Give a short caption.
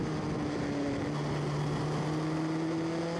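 Onboard sound of a Skip Barber formula car's 2.0-litre four-cylinder engine at racing speed. It pulls up through the gears with sharp drops in pitch at each upshift and holds high revs on the straight.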